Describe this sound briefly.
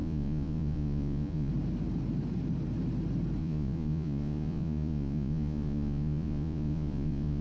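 Steady low cabin noise of a Boeing 737 airliner in descent, jet engines and rushing airflow heard from inside the passenger cabin.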